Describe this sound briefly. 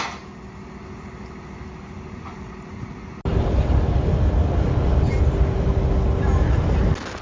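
Vehicle sounds across several abrupt cuts.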